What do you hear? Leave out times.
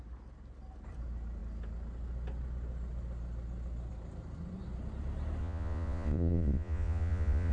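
An Isuzu Elf minibus driving along a rough village road, heard from its roof.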